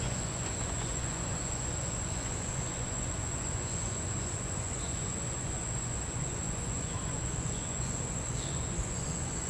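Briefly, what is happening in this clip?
Insects in the forest giving one steady, high-pitched drone without a break, over a low background rumble.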